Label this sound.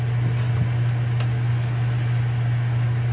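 hum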